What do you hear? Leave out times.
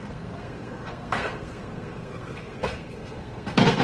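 Handling noise from a camera being moved about, with a steady low rumble and a few short knocks and rustles.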